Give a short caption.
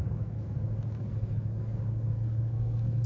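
Supercharged 6.2-litre Hemi V8 of a 2015 Dodge Charger SRT Hellcat heard from inside the cabin, droning at moderate revs.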